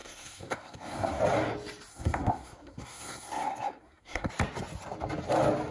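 Pages of a picture book being turned by hand: paper rustling and sliding, with a few sharp clicks about a half, two and a half and four and a half seconds in.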